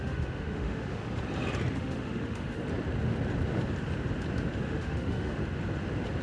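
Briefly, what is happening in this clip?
Motorcycle running at steady cruising speed, its engine mixed with road and wind noise on the handlebar-mounted microphone.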